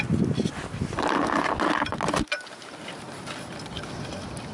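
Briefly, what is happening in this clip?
Handling noise as vegetables are packed by hand into an aluminium Afghan kazan: rustling with a few light clicks and clinks against the pot.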